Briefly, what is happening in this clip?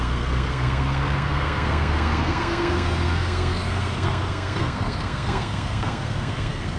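Street traffic: motor vehicle engines running and passing.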